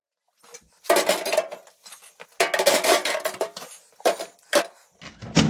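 Hard metal objects clattering and clinking together with a ringing tone: two longer clatters, then two short clinks and a last clatter near the end.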